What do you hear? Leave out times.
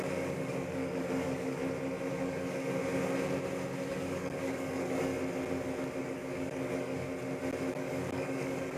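Motorboat engine running steadily at speed with a droning tone that wavers slightly, over the rush of water churned up in the wake.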